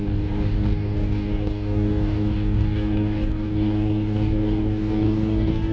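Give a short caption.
A sport motorcycle's engine running at road speed, heard from the rider's position with wind rush. Its pitch climbs slowly and steadily as the bike gathers speed.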